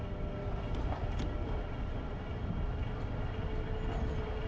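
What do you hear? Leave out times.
Outdoor street ambience: a steady low rumble.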